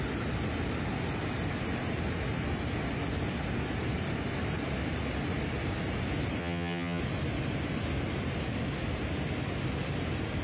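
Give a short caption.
Wide river waterfall: a large volume of water pouring over a broad rock ledge and churning into the river below, making a steady, loud rushing noise.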